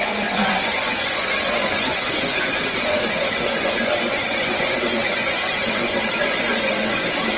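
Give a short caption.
Football stadium crowd ringing many cowbells at once: a dense, steady metallic clanging, with crowd voices mixed in underneath.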